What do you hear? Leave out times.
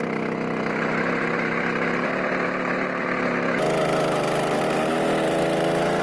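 Petrol-powered ice auger's small engine running steadily as the auger bores down through sea ice.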